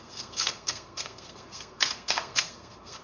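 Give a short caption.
A deck of reading cards being shuffled by hand: quiet, irregular card clicks and slaps, about a dozen scattered through the moment.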